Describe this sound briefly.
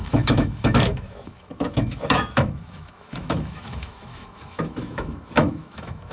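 Heavy gear being handled and set down: a series of irregular knocks and thuds, a dozen or so, with a low rumble between them.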